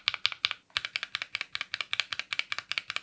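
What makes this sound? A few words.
keyboard switch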